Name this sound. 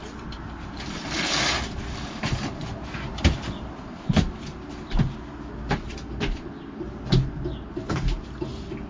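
sliding door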